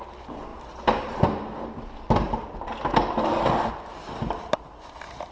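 Wall-mounted cable rack being handled by hand: about half a dozen irregular knocks and a short rattling clatter around the middle.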